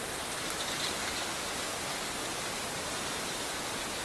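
Steady, even background hiss with no distinct sounds standing out.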